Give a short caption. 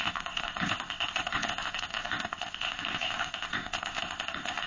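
Continuous typing on a Doro67 custom mechanical keyboard with lubed Cherry MX retooled black linear switches and XDA keycaps, with a few short pauses. The key strokes are smooth and muted.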